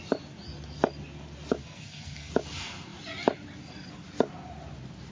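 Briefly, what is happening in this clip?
A puppy chewing.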